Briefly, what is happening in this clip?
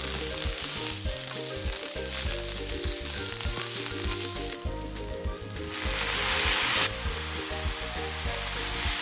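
Fish cake strips and sliced onion sizzling in hot oil in a frying pan while being stir-fried with a spatula, with frequent scraping and tapping clicks against the pan.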